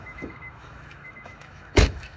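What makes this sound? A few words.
car door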